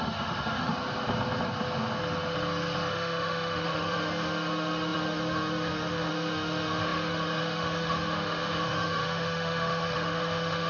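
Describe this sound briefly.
Pressure washer's petrol engine running steadily under load.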